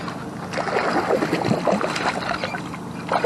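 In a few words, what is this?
fish splashing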